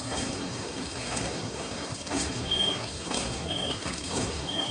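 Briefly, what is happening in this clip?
BH-FQ six-line cold-cut T-shirt bag making machine running.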